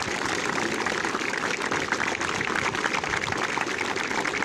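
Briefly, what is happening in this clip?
Crowd applauding.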